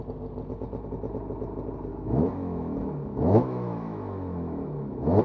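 Arctic Cat Catalyst ZR 600 snowmobile's 600cc two-stroke engine idling just after start-up, with three quick throttle blips about two, three and a half and five seconds in, the revs snapping up and dropping straight back to idle.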